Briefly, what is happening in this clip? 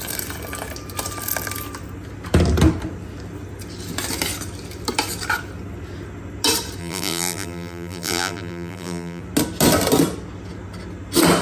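A metal spoon knocking and clinking against a stainless steel pot as rice and dill are stirred.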